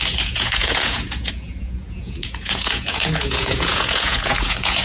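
Small clear plastic bags of diamond-painting drills crinkling and crackling irregularly as they are handled, with a brief lull about two seconds in.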